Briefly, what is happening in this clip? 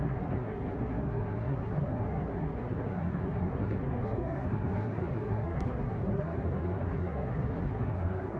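Steady low rumble of ship engines.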